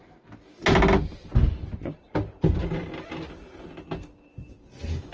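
A loud knock about a second in, then lighter knocks and rustling as a motorhome's slatted bed base, lift frame and mattress are handled by hand.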